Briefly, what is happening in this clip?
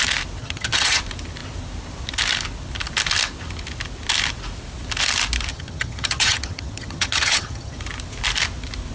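A 6x6 Rubik's cube being turned by hand: faint plastic clicks and clacks of its layers rotating, coming singly and in quick groups at irregular intervals, as the edge-parity algorithm is worked through.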